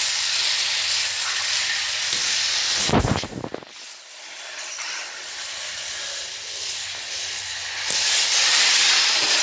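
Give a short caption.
Battery-powered toy train engines running on plastic track: a steady motor whir with the rattle of wheels and cars.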